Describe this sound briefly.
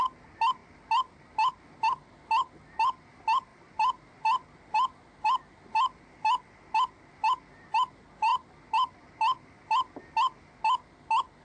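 White-breasted waterhen calling.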